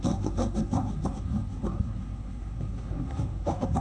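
Pencil scratching on paper as a curved line is drawn along a clear plastic curved ruler. It comes as a quick run of short, faint strokes for about the first second and a half, eases off, then a few more strokes come near the end.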